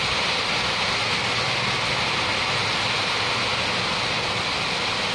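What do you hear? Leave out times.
Heavy rain pouring down.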